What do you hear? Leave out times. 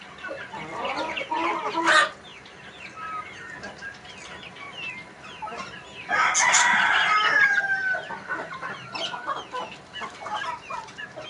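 Aseel chickens clucking and calling in a coop, many short calls scattered throughout.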